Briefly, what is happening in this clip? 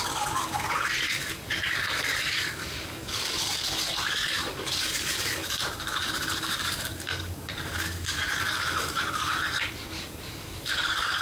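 Toothbrush scrubbing teeth: quick back-and-forth brushing strokes, with a few brief pauses.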